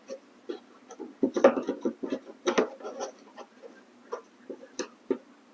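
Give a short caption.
Flathead screwdriver prying and twisting a plastic push clip out of a car's fender liner: a run of irregular small clicks and scrapes.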